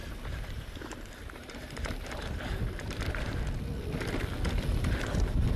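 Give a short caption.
Mountain bike riding down dry, rocky dirt singletrack: tyres rolling over dirt and stones and the bike rattling over the bumps, with wind noise on the microphone. The noise rises and falls with the roughness of the trail.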